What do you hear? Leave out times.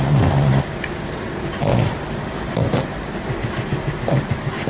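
French Bulldog breathing and shifting in a fabric pet bed while nuzzling a kitten.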